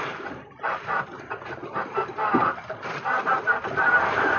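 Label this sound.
water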